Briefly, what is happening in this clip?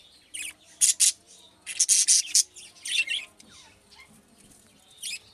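Budgerigars chirping in short, irregular bursts of high chirps, one after another.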